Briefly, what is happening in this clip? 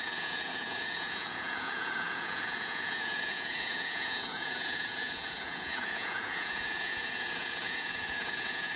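Hand-held gas torch burning steadily against a copper pipe fitting, heating the joint for soldering.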